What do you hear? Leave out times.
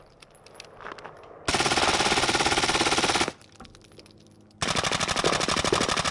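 Three full-auto magazine dumps from 9mm submachine guns, each a fast unbroken string of shots.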